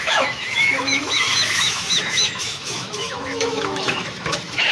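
Chickens clucking and chirping around a feeder, with a run of short high chirps a second or two in. Grain feed rattles into a hanging feeder at the start, and a brief loud rustle comes near the end.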